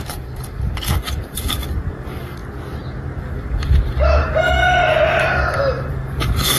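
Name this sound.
rooster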